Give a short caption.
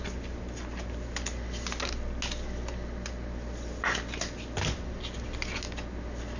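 Trading cards and card packs being handled: sporadic faint clicks, rustles and a few sharper snaps.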